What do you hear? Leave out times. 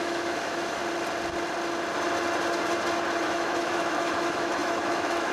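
Metal lathe running under a facing cut across a flame-cut plate: a steady hum from the spindle drive with the hiss of the tool cutting the face.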